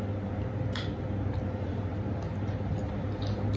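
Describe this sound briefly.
Soft mouth sounds and a few small sharp clicks of people chewing chewy jelly balls, over a steady low hum.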